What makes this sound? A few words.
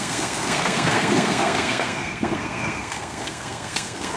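water splashing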